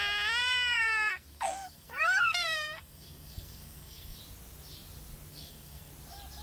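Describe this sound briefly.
Myna bird imitating a human baby crying.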